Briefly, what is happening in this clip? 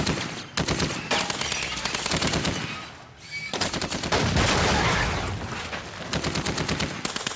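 Automatic gunfire in repeated long bursts with short pauses between them.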